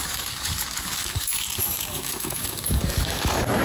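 Street ambience with faint voices and a few irregular sharp knocks, clustered around the middle and again near the end.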